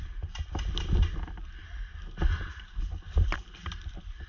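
Footsteps crunching through dry fallen leaves: irregular rustling crackles with heavier low thuds about once a second, picked up by a body-worn GoPro.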